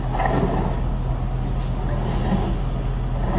Baustelle an der Friedrichstraße
Der ewige Sound des Aufschwungs.